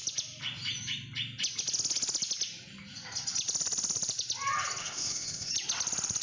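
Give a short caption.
Caged kinoi songbird singing in full voice.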